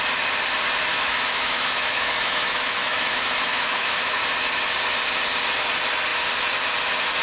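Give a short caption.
Single-engine propeller airplane in cruise flight, heard from inside the cockpit: a steady, unchanging drone of engine, propeller and wind noise.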